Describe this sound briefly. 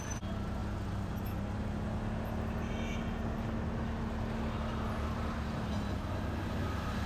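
Auto-rickshaw (tuk-tuk) engine running steadily under way, heard from inside its open cabin, with road and traffic noise around it.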